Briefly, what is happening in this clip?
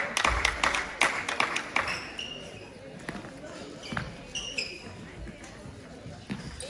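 Sports-hall badminton sounds: sharp racket-on-shuttlecock hits and shoe squeaks on the court floor.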